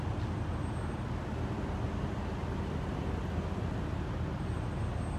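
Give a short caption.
Steady low rumble of idling semi-truck diesel engines.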